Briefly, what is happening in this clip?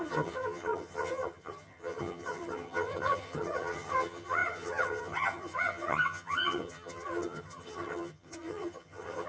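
A litter of one-week-old golden retriever puppies squeaking and whimpering as they nurse: many short, high squeaks overlapping.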